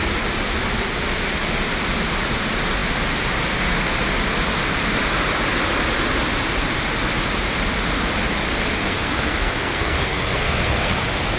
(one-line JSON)
{"title": "Shifen waterfall, Pingxi District - Waterfall", "date": "2012-11-13 14:27:00", "latitude": "25.05", "longitude": "121.79", "altitude": "185", "timezone": "Asia/Taipei"}